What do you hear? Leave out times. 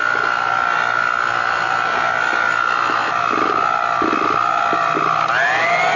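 Electric hand mixer beating crepe batter in a stainless steel bowl.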